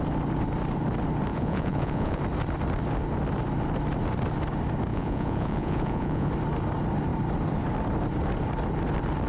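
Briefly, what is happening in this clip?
Royal Enfield Meteor 350's single-cylinder engine running steadily at road speed, with wind rushing over the microphone.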